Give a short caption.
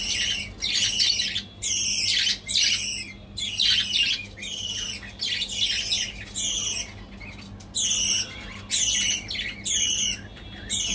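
Foil candy wrapper crinkling and crackling as a fun-size Snickers bar is unwrapped.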